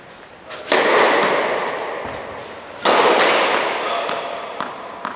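Tennis racket striking the ball on a serve about a second in, a sharp crack with a long echo through the indoor hall. A second loud impact with a long echo follows about two seconds later, then a few light taps of the ball being bounced on the court.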